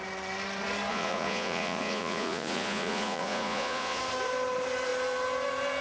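Radio-controlled model racing boats running at speed, their motors making several overlapping steady tones at different pitches, some dipping and rising as the boats turn and throttle.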